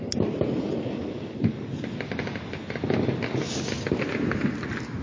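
A lit firework fuse sputtering and crackling, with scattered sharp clicks and a few louder knocks.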